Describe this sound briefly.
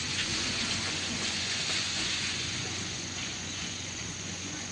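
Steady hiss of rain falling.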